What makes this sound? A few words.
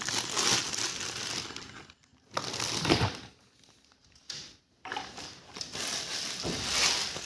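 plastic bag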